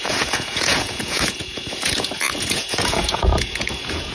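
Freshly unhooked lake trout flopping against a nylon snowsuit on someone's lap, with clothing rustle and a few scattered sharp slaps and taps, and a duller thump about three and a half seconds in.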